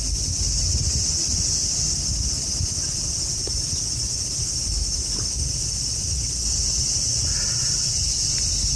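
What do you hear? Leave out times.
Insect chorus buzzing steadily: a continuous high-pitched drone with a low rumble underneath and a few faint clicks.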